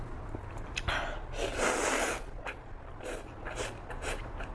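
A person slurping spicy instant noodles, with the longest, loudest slurp about a second in and shorter slurps and wet mouth clicks of chewing around it.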